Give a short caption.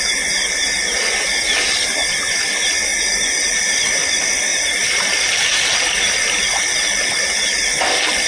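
Steady, high-pitched chorus of night insects, several shrill pitches sounding together without a break. A few brief sharp sounds cut through it now and then.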